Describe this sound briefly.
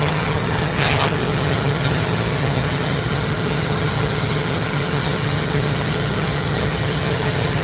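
Steady noise of a steam locomotive heard from inside its cab, with a constant low hum and a faint high whine and no exhaust beats.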